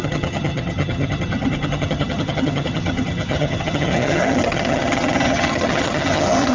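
Drag-race cars' engines running, then about three and a half seconds in one accelerates hard: its pitch sweeps steeply up and holds, then climbs again near the end, with a crackle from the exhaust while it pulls.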